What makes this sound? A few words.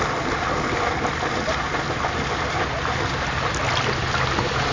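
motorboat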